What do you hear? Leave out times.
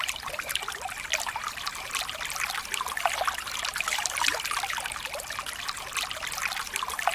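A stream of water from a small DIY motor pump's pipe pouring and splashing into a shallow pond.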